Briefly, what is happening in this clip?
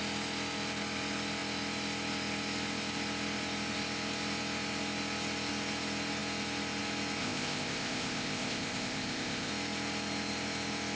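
Porter Cable 6-gallon pancake air compressor running steadily and loudly, its pump charging the tank toward its 150 psi cut-off.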